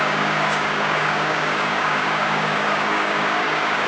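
Steady, faint background hum and hiss with no distinct events: room tone.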